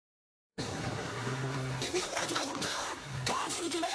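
Car engine running, heard from inside the car, cutting in suddenly after a moment of silence; a man's voice talks loudly over it from about two seconds in.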